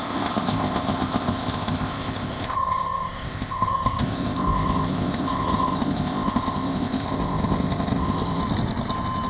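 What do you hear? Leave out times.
Caterpillar D6N bulldozer's diesel engine working under load as it pushes gravel.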